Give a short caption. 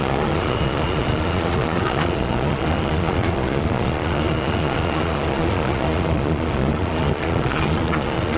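A New Holland LX865 skid steer's three-cylinder turbo diesel engine running steadily, with scattered short knocks and clanks.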